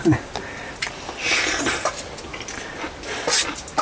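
Eating: soft chewing and mouth sounds, with a few light clicks of a spoon against a metal plate near the end.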